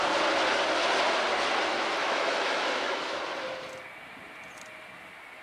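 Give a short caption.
Rolls-Royce Trent 1000 engines of a Boeing 787-9 going into reverse thrust on the landing rollout.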